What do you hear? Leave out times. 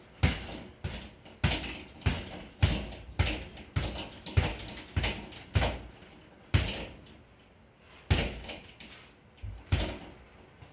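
Boxing gloves punching a double-end bag: sharp smacks in quick flurries of several punches, with short pauses between the flurries.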